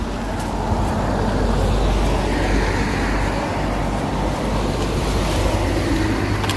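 Wind buffeting the microphone over a steady outdoor rush, heavy in the low end. It cuts off suddenly about six and a half seconds in, leaving a much quieter background.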